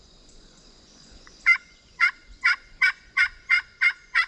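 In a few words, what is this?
turkey call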